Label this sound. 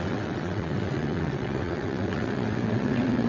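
background noise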